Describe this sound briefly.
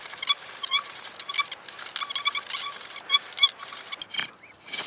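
Bow drill being worked hard: the wooden spindle squeaks with each back-and-forth stroke of the bow, a rhythmic, high, bird-like squeal.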